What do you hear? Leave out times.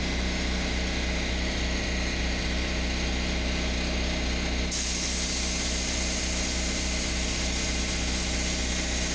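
Paint spray gun hissing as compressed air atomises the paint, over a steady low motor drone.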